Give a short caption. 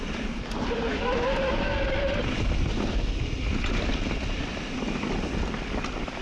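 Mountain bike rolling fast over dirt singletrack: steady wind buffeting the microphone and tyre roar, with the bike's frame and chain rattling.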